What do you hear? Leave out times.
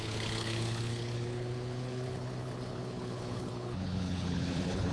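Motorcycle engines heard as several bikes ride past one after another through hairpin bends, the engine pitch falling and rising as they slow for the curve and accelerate out. The sound changes abruptly a few times as one bike gives way to the next.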